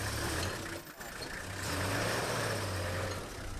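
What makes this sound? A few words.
vehicle engine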